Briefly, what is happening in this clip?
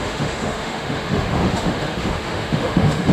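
New Jersey Transit commuter train running at speed, heard from inside the passenger car: a steady rumble with the wheels clattering irregularly over the rails.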